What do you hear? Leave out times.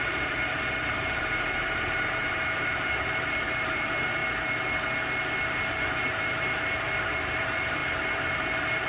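Schaerer engine lathe starting up.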